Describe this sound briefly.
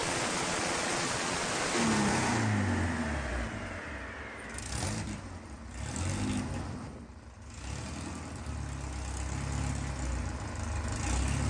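Supercharged air-cooled VW 1600 flat-four (AMR500 supercharger) running on a chassis dyno. It is held at steady revs.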